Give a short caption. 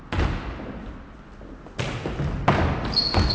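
A footnet ball being kicked and bouncing on the wooden floor of a sports hall during a rally. Each contact is a sharp knock with hall echo, about ten in all at uneven spacing.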